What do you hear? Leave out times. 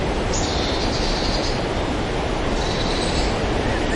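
Outdoor nature ambience under the credits.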